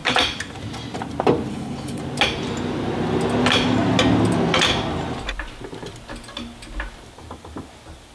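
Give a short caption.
Hydraulic floor jack being positioned and pumped under a car's rear trailing arm, with irregular metal clicks and clanks, lifting the arm to seat the loose coilover spring.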